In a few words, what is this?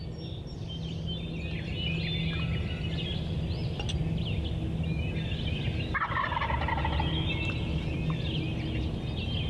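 turkey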